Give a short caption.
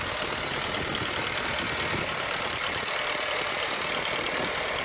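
Farm tractor on steel cage wheels with its diesel engine running steadily as it drives through rice stubble and straw.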